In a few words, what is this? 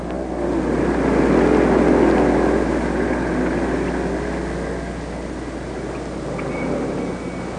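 vehicle engine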